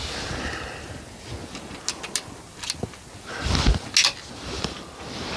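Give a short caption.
Single-shot Ruger No. 1 falling-block rifle being reloaded.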